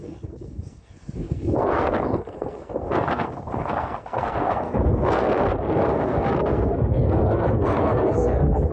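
Wind buffeting a phone microphone during a walk through long grass, a low rumble that turns steady about halfway through, with rustling and handling noise on top.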